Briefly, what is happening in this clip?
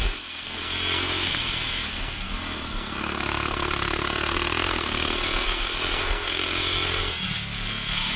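Sport quad (ATV) engine revving hard as it is ridden round a dirt motocross track, its pitch rising and falling with the throttle.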